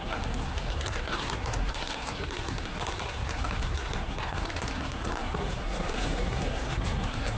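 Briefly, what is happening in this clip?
Busy city street ambience in the rain: many footsteps and light pattering clicks on wet pavement over a steady low rumble.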